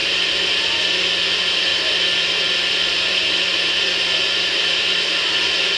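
Personal bullet-style blender running flat out, blending a thick fruit and oat-milk smoothie. The motor gives a loud, steady whine with a constant low hum under it.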